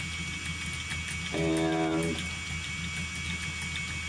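Phoenix electric motor spinner running steadily as it spins flax, its flyer whirring with a constant high whine over a low hum. A short, held vocal 'um' sounds about halfway through.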